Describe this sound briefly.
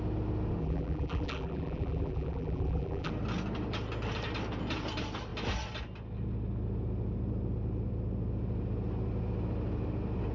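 John Deere 4620 tractor's six-cylinder diesel engine running steadily while the front loader picks up a pallet fork frame. Metal clanks and clicks from the loader and fork frame coupling.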